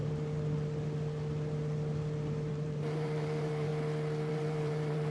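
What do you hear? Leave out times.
Tiller-steered outboard motor on a small aluminum boat running steadily at cruising speed.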